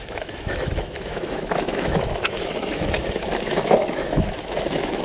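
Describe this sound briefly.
Cyclocross bike ridden over bumpy grass and dirt, heard from a handlebar-mounted camera.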